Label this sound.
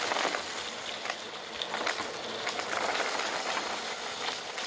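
vacuum cleaner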